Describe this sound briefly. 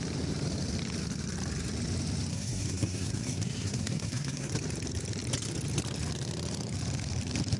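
A large pack of motorcycles, Harley-Davidson V-twin cruisers and touring bikes among them, riding past close by in a steady stream: a loud, continuous rumble of many engines, with brief louder surges as individual bikes pass and rev.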